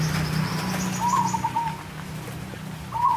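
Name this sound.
dove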